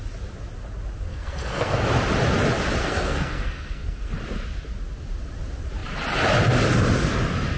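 Small sea waves breaking and washing up a sandy beach: one surge about two seconds in and a louder one about six seconds in, each swelling and then fading.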